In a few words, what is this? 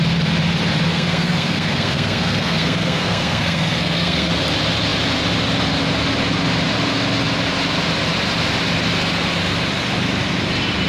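vehicle engine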